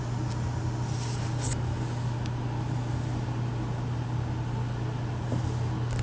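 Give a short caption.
Electric fan running with a steady low hum, with a few faint clicks over it.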